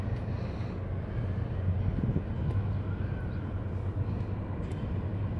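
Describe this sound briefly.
Steady low drone of a boat's engine under way.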